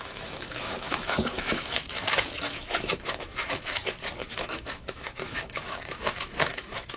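Latex twisting balloon being handled and twisted into a string of small bubbles: a run of irregular, crinkly clicks of stretched latex rubbing against itself and the fingers.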